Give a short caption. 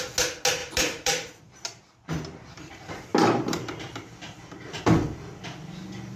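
Metal parts of a hand-assembled sewing machine head clinking and clicking against each other and against hand tools, in short irregular taps.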